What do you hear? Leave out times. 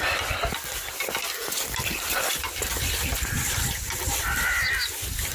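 Wind rumbling on the microphone.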